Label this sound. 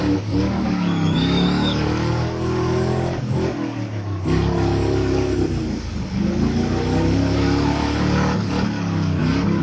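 off-road vehicle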